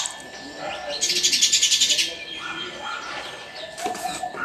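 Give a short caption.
Sparrows chirping at a nest box: short chirps repeated in irregular series, with a few louder, noisier bursts of calling.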